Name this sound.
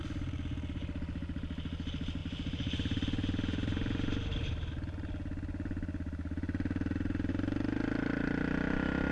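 dirt bike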